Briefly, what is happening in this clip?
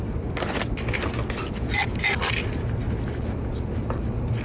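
Light metallic clicks and clinks of steel bolts being threaded by hand into the centre of a Porsche 911 engine's dual-mass flywheel: a few scattered short clicks.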